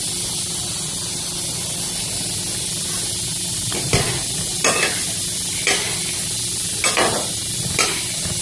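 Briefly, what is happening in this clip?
Gulab jamun khoya dough balls deep-frying in hot oil in a metal kadhai, with a steady sizzle.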